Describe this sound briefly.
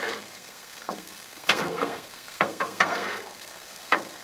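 Metal spatulas scraping and turning ground beef with diced onions and bell peppers across a hot Blackstone steel griddle top, over a faint sizzle. The scrapes come irregularly, in short strokes, several in a row.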